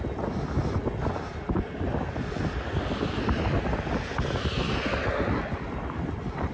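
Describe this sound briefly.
Wind buffeting the microphone during a bicycle ride, a continuous low rumble with scattered sharp knocks and rattles.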